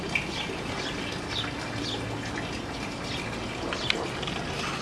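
Steady background noise with a few faint, short, high chirps scattered through it.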